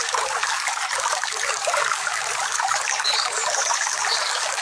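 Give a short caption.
Shallow stream running over a pebble bed: a steady rush of water peppered with many small splashes and drips.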